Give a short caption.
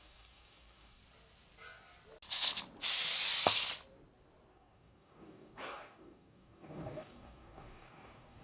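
Pressure cooker of urad dal building steam on a wood fire.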